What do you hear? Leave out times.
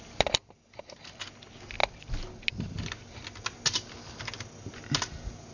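Computer keyboard keys clicking in scattered, irregular presses.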